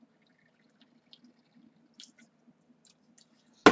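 A man drinking from a plastic bottle: faint gulps and small liquid sounds. Near the end there is a single sudden loud knock.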